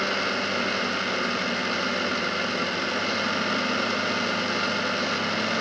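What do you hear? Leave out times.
Polaris Sportsman 570 ATV's single-cylinder engine running under way at a steady cruise on pavement.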